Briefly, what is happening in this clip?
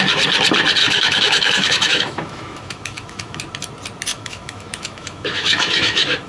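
Small wire whisk beating a thin sauce in a plastic bowl.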